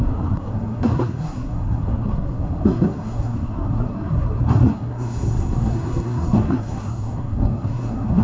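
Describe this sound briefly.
KiHa 121 diesel railcar running along the line.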